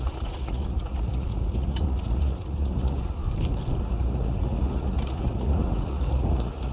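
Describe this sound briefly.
Wind buffeting the microphone and tyres rumbling over the path as a Trek mountain bike is ridden along, steady throughout, with scattered clicks and rattles from the bike.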